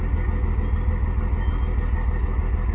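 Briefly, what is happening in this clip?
Sterling Acterra crane truck's diesel engine running steadily at idle, a dense, even low pulsing, while its knuckle-boom crane is being worked.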